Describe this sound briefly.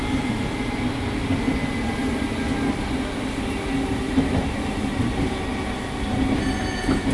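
Class 507 third-rail electric multiple unit heard from inside the passenger saloon near the cab, running along the line.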